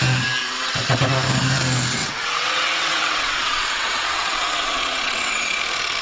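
A Makita 5-inch angle grinder with a sanding disc runs against the bottom edge of painted timber weatherboards: a steady motor whine under the scratchy rasp of the disc, with a couple of brief breaks. About two and a half seconds in it comes off the wood and winds down, its whine falling steadily in pitch.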